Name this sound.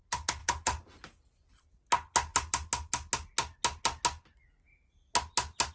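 hammer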